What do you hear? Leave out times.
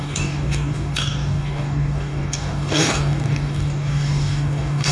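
Close-up eating sounds of a person biting and chewing whole octopus tentacles: scattered wet smacks and clicks, over a steady low hum.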